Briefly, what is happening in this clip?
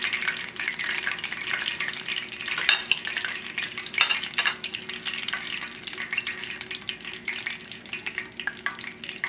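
Battered chicken pieces frying in a pot of hot oil.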